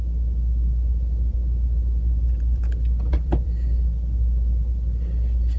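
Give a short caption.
Small steel advance weights and plates of a Ford Model B distributor being handled and fitted.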